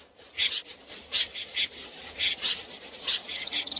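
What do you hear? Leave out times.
Snipe giving harsh, rasping calls in rapid, dense runs, broken by a few brief pauses; a recorded call of the kind played to lure snipe into nets at night.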